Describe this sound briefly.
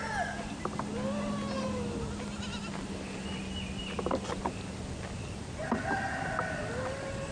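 Young goat kids bleating faintly, several short arching calls, with a few sharp knocks from hooves on the wooden play ramp and platform.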